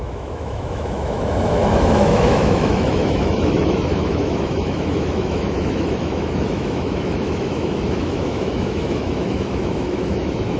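Freight train of LPG tank wagons passing at speed, hauled by a Mercitalia E494 electric locomotive. The sound swells as the locomotive goes by about two seconds in, loudest then, and carries on as a steady rumble of the tank wagons rolling past on the rails.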